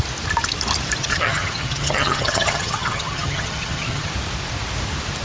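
Coconut water trickling and dripping from an opened, upturned Malayan coconut into a plastic measuring jug, in irregular drips that thin out after about three seconds.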